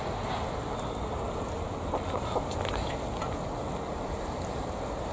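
Water pouring from a watering can onto soil and young plants, a steady patter. A few short, sharper sounds come through about two to three seconds in.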